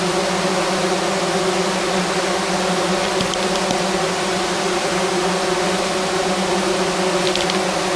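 Bees buzzing in a steady, even hum that holds without a break.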